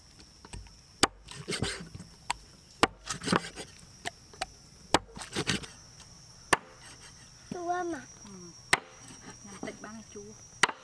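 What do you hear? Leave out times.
A cleaver chopping snake meat on a round wooden chopping block.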